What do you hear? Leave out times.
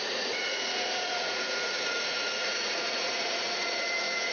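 Electric chop saw switched on.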